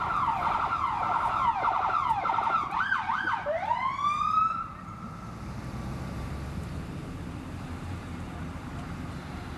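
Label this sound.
siren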